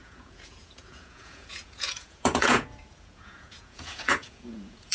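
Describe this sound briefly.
Metal clinks and clicks from a vintage Record 151 spokeshave being taken apart by hand as its adjuster nuts and threaded studs are worked loose. About five separate clicks.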